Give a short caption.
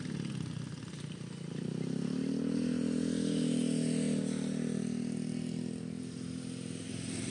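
Motorcycles and cars passing close by, engines running.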